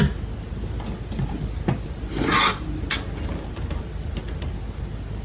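Makeup being handled: three quick sharp clicks of small cases, then a makeup brush rubbing briefly in a short swish, and one more click.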